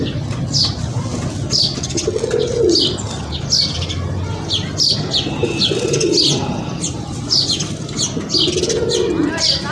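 Domestic pigeons cooing, about three low calls that rise and fall, while short high chirps from small birds repeat throughout.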